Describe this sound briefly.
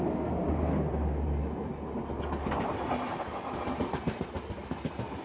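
Indian broad-gauge express trains passing at speed: a WAP-7 electric locomotive and its passenger coaches roll by with a steady rumble and the clickety-clack of wheels over rail joints.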